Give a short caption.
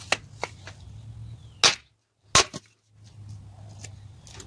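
Hatchet chopping wood on a chopping block, splitting a stick into kindling.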